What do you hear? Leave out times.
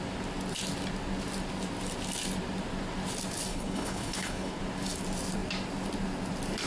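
Fingertips pressing and rubbing a tempered glass lens protector onto a GoPro Hero 8 Black's lens, giving a few faint, scratchy clicks and rasps, over a steady low hum.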